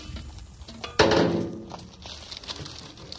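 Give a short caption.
A shovel blade strikes a paper bag of concrete mix in a steel wheelbarrow.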